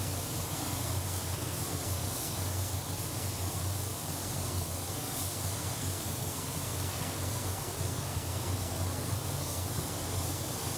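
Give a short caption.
Steady rushing noise of a paint spray booth's air flow with a low hum underneath, and the hiss of a compressed-air spray gun spraying paint onto a car body.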